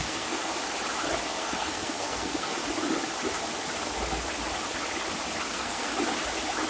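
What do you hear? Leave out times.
Steady rushing background noise.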